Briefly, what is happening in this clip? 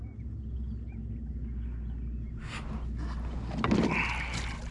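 Handling a landed fish in a landing net beside a plastic kayak: a few sharp knocks and rustling bursts.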